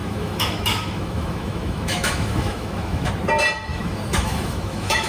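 Steady low rumble of commercial kitchen background noise, with scattered light knocks and clinks from handling dough and steel pans on a steel counter, one of them ringing briefly about three and a half seconds in.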